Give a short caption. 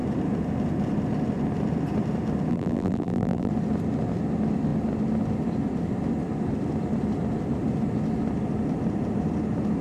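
Steady cabin noise inside an Airbus A320-family airliner climbing after takeoff: a low, even drone of jet engines and airflow with a faint steady hum.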